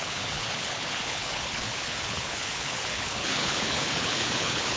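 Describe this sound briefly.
Steady rushing water of forest waterfalls running full after heavy rain.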